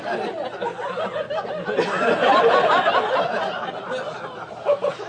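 Comedy club audience laughing after a punchline, the laughter swelling about one and a half seconds in and building again near the end.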